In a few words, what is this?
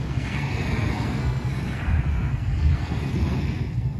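ocean waves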